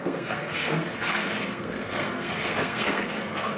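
Soft knocks and rustles of kitchen things being handled, a wooden cutting board among them being picked up and carried.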